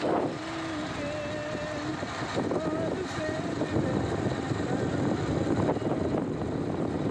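Motorcycle being ridden along a road: engine running under a steady rush of road and wind noise, with a few faint wavering tones in the first few seconds.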